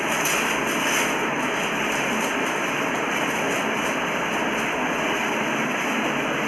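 Steady, even background noise with no speech and no clear distinct event.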